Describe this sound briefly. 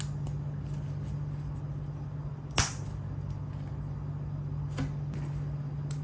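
Plastic LEGO pieces clicking and snapping together as they are assembled by hand.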